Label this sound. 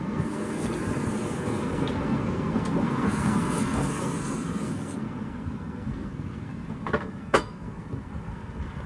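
whetstone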